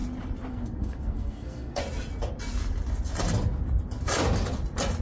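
Metal knocks and scraping as a steel hand truck's nose plate is worked under a heavy water heater tank on its metal stand, a few clanks about two seconds in and a longer, louder scrape near the end.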